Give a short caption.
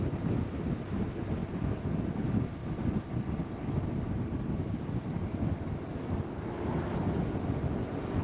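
Wind buffeting the camera microphone on a moving motorcycle, with the BMW R 1150 RS's boxer twin engine running underneath at a steady cruise.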